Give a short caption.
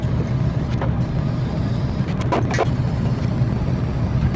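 TIG welding on 16-gauge cold-rolled steel sheet metal: a steady low hum from the welder.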